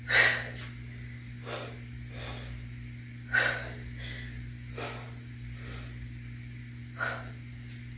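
A woman breathing with the effort of dumbbell lateral lunges: about six short, faint exhalations at uneven spacing, over a steady low hum.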